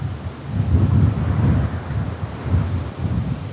windy-mountain-plains by dwightsabeast (improved)
Edit of "windy mountain plains" by DwightSaBeast. Interference has been removed, as well as various noises caused by the author to create as smooth a resource as possible.
wind, mountain-wind